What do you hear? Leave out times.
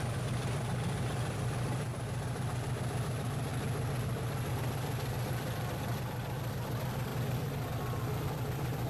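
Diesel locomotive engine running with a loud, steady low drone, and a faint high whine slowly rising in pitch.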